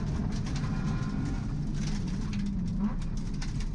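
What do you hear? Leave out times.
Subaru rally car's flat-four engine at full stage pace, heard from inside the cabin. It revs up again and again and falls away at each shift or lift, over constant road noise from the gravel with scattered sharp clicks.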